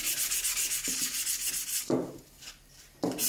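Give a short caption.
Wooden knife handle being sanded by hand with sandpaper, quick back-and-forth rubbing strokes that stop and start in spells.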